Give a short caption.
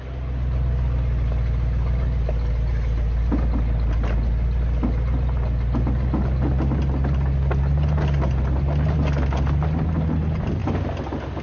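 Truck engine pulling a steel drag along a dirt road.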